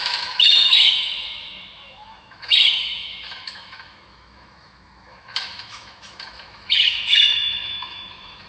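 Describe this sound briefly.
A bird calling loudly and repeatedly.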